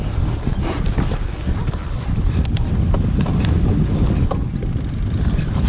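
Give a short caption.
Wind buffeting the microphone of a mountain bike on the move, over the tyres running on a sandy forest trail. Scattered sharp clicks and knocks come from the bike rattling over bumps.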